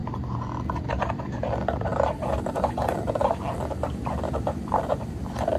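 Pomchi (Pomeranian–Chihuahua mix) gnawing a rubber chew toy: irregular chewing clicks and squishes, starting about half a second in, over a steady low hum.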